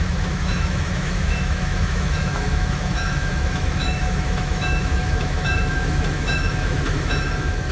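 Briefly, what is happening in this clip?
A train running along the track: a steady rumble with steady tones and a regular clicking.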